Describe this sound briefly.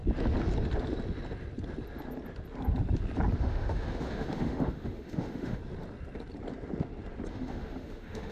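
Cube TWO15 downhill mountain bike descending a dry, dusty dirt track at speed: tyres running over dirt and stones and the bike rattling over the bumps.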